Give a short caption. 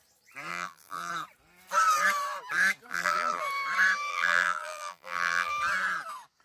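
Several domestic geese honking over and over in quick runs of short calls, with a couple of brief pauses.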